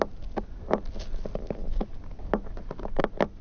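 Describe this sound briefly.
Hand-tool work on a fiberglass boat deck: irregular sharp clicks and short scrapes as deck fairlead hardware is handled and screwed down with a screwdriver, over a low steady rumble.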